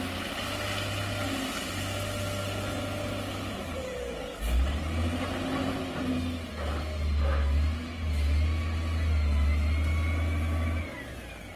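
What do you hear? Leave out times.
Heavy diesel engine of earthmoving machinery running under load and revving, its deep rumble surging and easing again and again.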